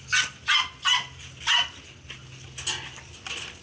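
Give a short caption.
A dog giving short, high-pitched yelps in two quick runs.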